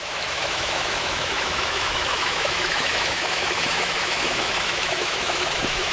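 Water running steadily down a small rock-lined garden stream, an even babbling trickle over stones.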